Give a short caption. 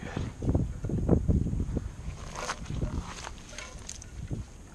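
Footsteps through wet salt-marsh grass and mud, with grass rustling and irregular low thumps.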